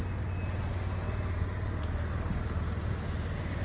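A motorcycle engine idling, a steady low running sound with a fast, even pulse.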